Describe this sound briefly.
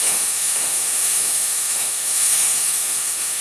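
Onion, ginger, garlic and green chilli paste sizzling in hot oil in a kadhai as it is sautéed, a steady frying hiss.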